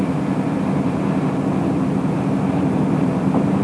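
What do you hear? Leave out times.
Naval patrol boat's diesel engines running under way, a steady low drone.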